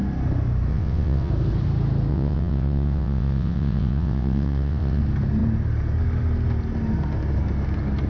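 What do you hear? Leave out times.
Quad (ATV) engine running steadily while riding over rough ground.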